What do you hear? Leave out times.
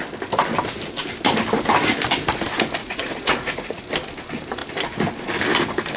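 Scattered light clicks and knocks of hands working on an opened Sony SL-100 Betamax VCR, around the cassette housing and its switch connector.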